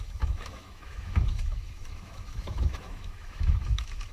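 Coxed four rowing shell under way: water rushing along the hull, with short knocks and low thumps recurring every second or so as the crew rows.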